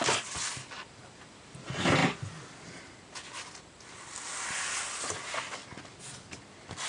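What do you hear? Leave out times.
A sheet of skateboard griptape being handled and laid on a wooden desk.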